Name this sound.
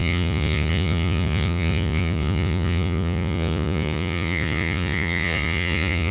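engine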